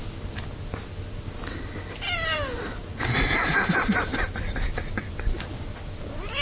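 Domestic cat meowing: a short meow falling in pitch a little over one and a half seconds in, and another arched meow right at the end. Between them, from about two and a half to four seconds in, comes a louder, rough and noisy stretch.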